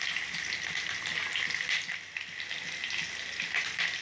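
Green chillies and onion pieces frying in hot oil in a kadai: a continuous sizzle dotted with small crackles, with a sharper pop about two seconds in, as more onion pieces are dropped into the oil.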